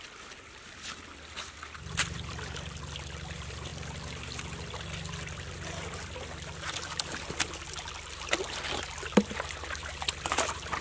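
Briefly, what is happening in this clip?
A small stream trickling over stones and mud, with splashes and clicks as hands work in the water.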